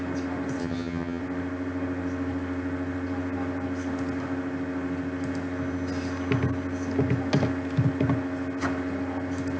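Steady low electrical hum with several fixed tones. Short computer mouse clicks and keystrokes come in a cluster from about six and a half to eight and a half seconds in, with one more click near the end, as a value is entered in the software.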